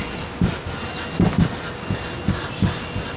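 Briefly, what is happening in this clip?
Marker pen writing on a whiteboard: a faint run of short strokes and taps, with a couple of brief squeaks from the tip.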